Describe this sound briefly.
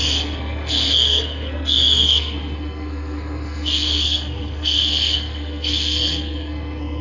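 Apartment building fire alarm sounding the temporal-three evacuation pattern: three high beeps in a row.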